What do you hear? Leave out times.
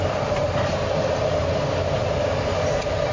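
A steady, loud mechanical drone with a low rumble, with a few light clinks over it.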